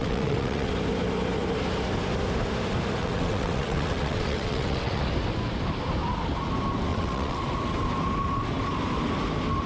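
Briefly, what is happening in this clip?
Racing kart engine running at race pace, its note rising and falling as the throttle opens and closes, over a steady rush of wind and rolling noise.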